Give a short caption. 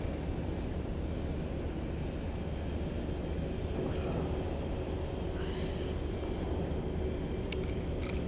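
A steady low mechanical rumble with a faint constant hum, with a few light clicks.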